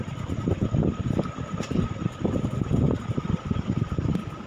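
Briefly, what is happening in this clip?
Soft, irregular handling knocks and rustles as hands press balls of spiced mashed potato flat into patties on a steel plate, over a steady background hum with a constant thin whine.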